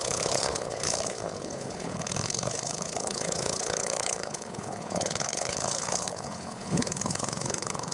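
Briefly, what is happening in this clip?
Twin-engine tiller air-propulsion unit of an aeroboat (SAPSAN-18B-2D: two small petrol engines, 18 hp together, turning a 1250 mm wooden propeller) running warmed up under way. The engine note rises and falls again and again as the revs change.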